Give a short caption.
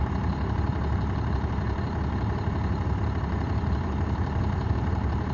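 Caterpillar C13 ACERT diesel engine of a NABI 40-SFW transit bus idling steadily, heard from inside at the rear of the bus.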